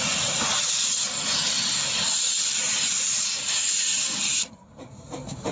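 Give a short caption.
15-inch gauge steam locomotive hissing steam from its open cylinder drain cocks as it draws slowly into the station.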